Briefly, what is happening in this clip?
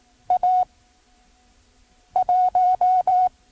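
Morse code on a code practice cassette: one steady mid-pitched beep keyed into characters.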